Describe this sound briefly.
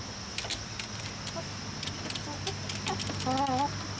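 Hens clucking and giving short warbling calls, with many sharp little clicks, typical of beaks pecking at nipple drinkers, over a steady low hum.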